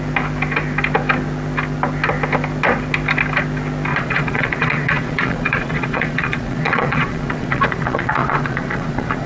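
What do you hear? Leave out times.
Small screwdriver tightening the screws of a plastic extension-reel casing.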